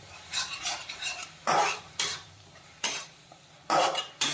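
Metal spatula scraping and stirring a thick frying onion-tomato masala in a metal kadai, in a series of short, uneven strokes.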